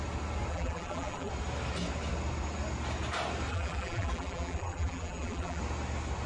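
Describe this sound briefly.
Steady low rumble, like an idling engine.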